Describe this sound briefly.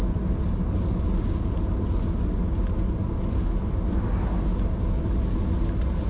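Steady low rumble of a car's engine and road noise heard from inside the cabin while driving on a wet road.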